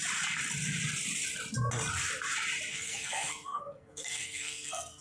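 A metal slotted spoon stirring puffed-rice chivda in a metal pan: a dry rustling hiss with scraping of spoon on pan. It comes in a few short stretches that break off abruptly, with one sharp click about one and a half seconds in.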